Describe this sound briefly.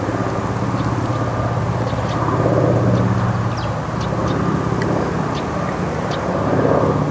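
Propeller drone of a Junkers Ju 52 trimotor's three radial engines flying overhead.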